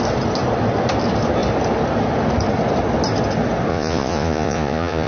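Steady city street noise: a low, even rumble of traffic with a few faint sharp clicks over it.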